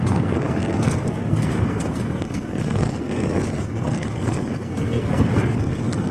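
Speedboat under way at speed: a steady loud rumble of engine and rushing water, with wind buffeting the microphone.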